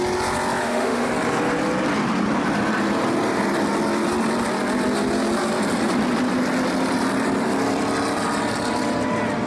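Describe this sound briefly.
NASCAR Cup stock cars' V8 engines running at racing speed past the grandstand: a loud, continuous drone of the pack.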